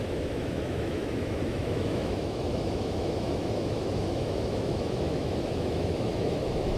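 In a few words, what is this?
spillway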